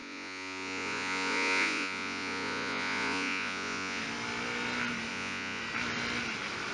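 Honda CRF250L's single-cylinder four-stroke engine accelerating hard through the gears: revs climb, drop at an upshift about one and a half seconds in, climb again and drop at a second upshift near the middle, then hold steady at cruising speed, with wind rushing past.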